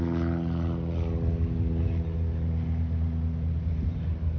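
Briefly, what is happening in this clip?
Single-engine propeller airplane flying low along the runway, its engine and propeller making a steady, loud drone with a sweeping, phasing tone as it passes.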